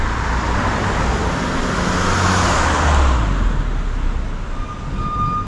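A car passing on the road, its tyre and engine noise swelling to a peak about two seconds in and then fading away.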